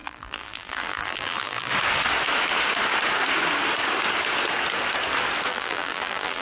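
Audience applauding: a few scattered claps at first, then steady applause from about a second in, with single sharp claps from clappers close by standing out.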